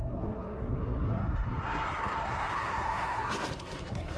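Chevrolet Corvette V8 engine revving hard, then the tyres squeal loudly in a slide from about one and a half seconds in. A few sharp knocks come near the end.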